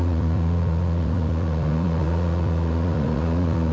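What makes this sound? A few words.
aircraft engine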